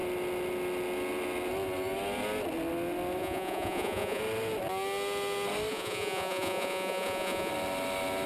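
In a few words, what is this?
motorcycle engine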